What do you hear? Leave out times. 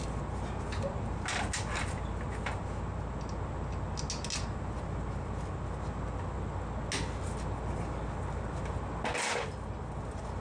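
Hand ratchet and brake caliper hardware clicking and knocking as the front caliper bolts are loosened.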